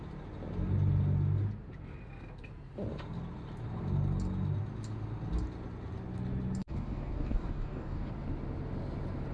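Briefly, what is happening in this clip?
Semi truck's diesel engine heard from inside the cab as the truck pulls away and gets under way. The low engine note swells and drops back several times as it picks up speed.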